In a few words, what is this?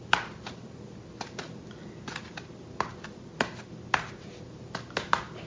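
stamper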